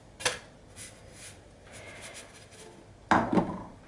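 Frying-pan clatter as a pancake is tossed and the non-stick pan handled on an electric hot plate: a sharp click about half a second in, a few soft sliding sounds, then a heavier clunk a little after three seconds that dies away quickly.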